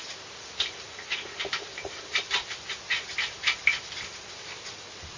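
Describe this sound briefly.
Small clicks and taps as parts are handled and fitted on top of a Land Rover Series 3 gearbox casing by hand.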